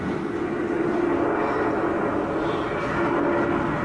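Steady distant engine rumble with a faint hum, swelling slightly a few seconds in.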